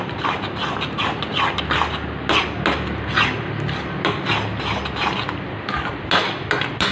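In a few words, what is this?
spoon and pan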